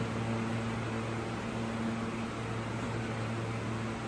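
Steady mechanical hum of ventilation or air-conditioning equipment, with a low, even electrical drone underneath and no change throughout.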